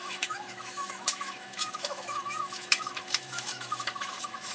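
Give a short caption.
Sheets of cardstock being handled and folded on a cutting mat: irregular crisp clicks and crackles, over a recurring wavering chirping sound.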